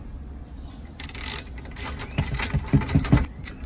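Fulterer FR5400 heavy-duty steel locking drawer slide being handled and slid, giving a burst of metallic rattling and clicking from about a second in, with several sharp clicks near the middle.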